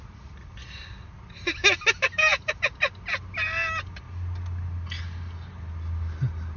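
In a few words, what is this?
car engine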